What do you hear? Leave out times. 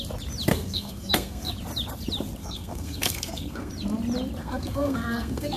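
Dogs and puppies eating from a metal bowl, with scattered sharp clicks and chewing.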